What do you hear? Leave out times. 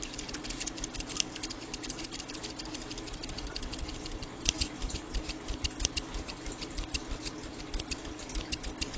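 Small pair of scissors opened and closed right at the microphone.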